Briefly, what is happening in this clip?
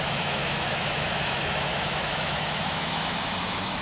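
Boeing 737-700's CFM56 jet engines heard from the cabin: a steady rush of engine and air noise with a low hum.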